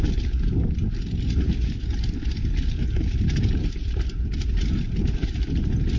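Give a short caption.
Mountain bike rolling fast down a dirt singletrack: a steady low rumble of wind and tyres on the microphone, with frequent small clicks and rattles from the bike over the rough ground.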